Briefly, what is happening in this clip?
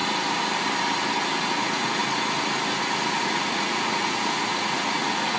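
Fryer EL-18 lathe spindle running in high range.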